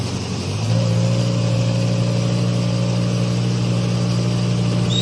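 Heavy-machinery engine running hard and steadily, rising to a higher, louder pitch about a second in and holding there. A high chirp comes near the end.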